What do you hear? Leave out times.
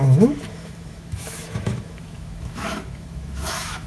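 Paper squares and a card box being handled and set down on a hard concrete worktop: scattered light taps, clicks and paper rustles.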